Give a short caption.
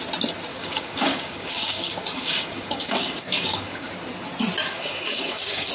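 Chopped bilimbi pieces being tossed by hand with rock salt in a stainless steel bowl, giving irregular clinks and knocks against the metal.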